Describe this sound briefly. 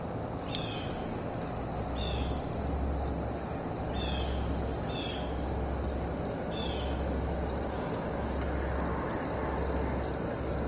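Evening insect chorus: a steady, fast-pulsing high trill with short chirps repeating over it, and a low rumble that comes and goes underneath.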